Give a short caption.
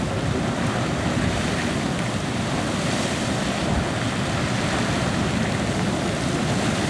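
Erupting geyser jetting steam and water with a steady rushing hiss, mixed with wind noise on the microphone.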